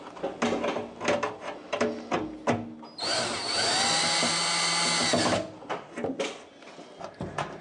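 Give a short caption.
DeWalt cordless drill/driver driving sheet-metal screws into an oven's metal panel.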